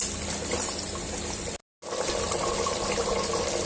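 Thick tripe curry bubbling in an open pressure cooker, stirred with a wooden spatula during the first couple of seconds, with a short break in the sound about halfway. It is being cooked down until the oil separates on the surface.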